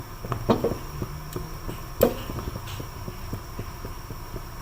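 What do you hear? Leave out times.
Pot of shrimp stock at a boil, bubbling faintly.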